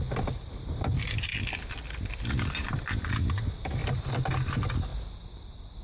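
Keys jangling on a keyring, with a string of clicks and knocks as the key is worked in the ignition lock; the loudest knock comes about a second in, and the rattling stops about five seconds in.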